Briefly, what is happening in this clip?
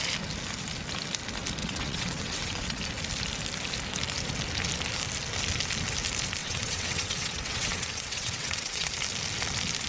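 Fish fingers and eggs sizzling in a frying pan over a wood-burning twig stove, a dense, steady crackle.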